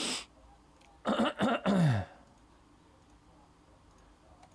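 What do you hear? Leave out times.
A man breathes out.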